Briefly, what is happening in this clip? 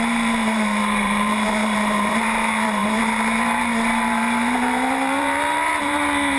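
2009 Honda CBR1000RR superbike's inline-four engine ridden hard on track, heard from on board.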